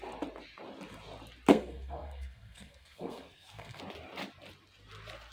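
Ribbon and wrapping paper on a small gift box being handled while it is untied: light rustling and small clicks, with one sharp knock about one and a half seconds in.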